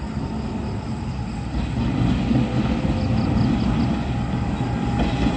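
Diesel locomotive approaching on the track, its engine making a low, steady rumble that grows louder about one and a half seconds in.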